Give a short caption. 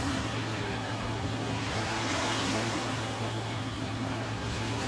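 Beach ambience of ocean surf and gusty wind on the microphone.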